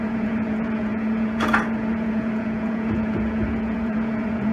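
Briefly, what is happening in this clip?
MIG welder arc crackling on cast iron as a broken stove leg is welded, in short runs with brief pauses.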